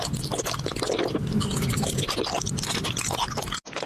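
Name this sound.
chewing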